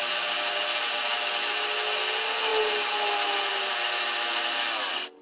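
Milling machine spindle running steadily, a whine made of many steady tones that wavers slightly in pitch midway, then cuts off abruptly near the end.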